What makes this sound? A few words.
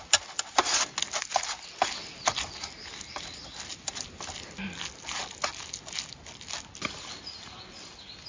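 spoon and pot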